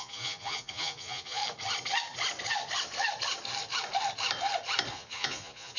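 Hand hacksaw cutting through PVC plastic pipe clamped in a bench vise, in steady, even back-and-forth strokes at a few strokes a second.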